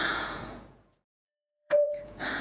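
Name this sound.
sigh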